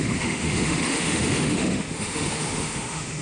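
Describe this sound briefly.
Small sea waves washing up on a sandy beach, mixed with wind buffeting the microphone.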